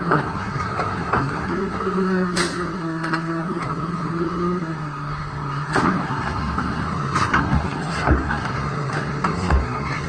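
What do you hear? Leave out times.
Rear-loader garbage truck.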